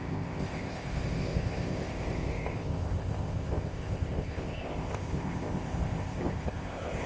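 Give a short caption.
Motorcycle engine running while riding in traffic, its note shifting a few times with the throttle, with wind noise on the microphone.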